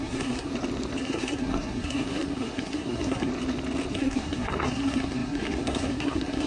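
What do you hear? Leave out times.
Steady ride noise from a bicycle-mounted camera: a constant hum with the rush of wind and tyres on asphalt.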